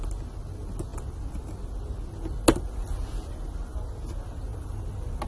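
Computer keyboard keystrokes: a few faint key clicks and one sharp, louder key press about two and a half seconds in, as a command is entered, over a steady low hum from the microphone.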